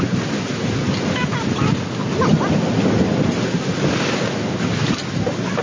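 Steady rushing wind and surf, with wind buffeting the microphone and a few faint, short high chirps over it.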